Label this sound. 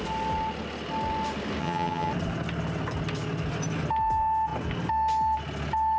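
backup alarm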